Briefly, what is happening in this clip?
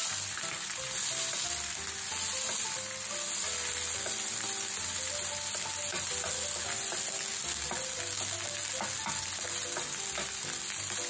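Thin pork slices sizzling in oil on a hot flat griddle.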